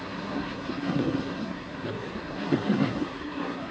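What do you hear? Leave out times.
Small sea waves washing and lapping against a rocky shore in irregular surges, with wind buffeting the microphone.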